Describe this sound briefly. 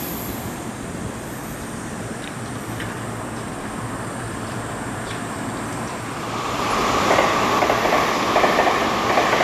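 Electric trains running slowly through a rail depot.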